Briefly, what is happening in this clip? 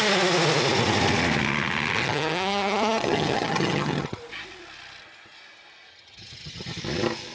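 Citroën C3 WRC rally car's turbocharged 1.6-litre four-cylinder engine coming closer, revving up and down repeatedly through the gears and growing louder. It is loudest as the car slides past close by.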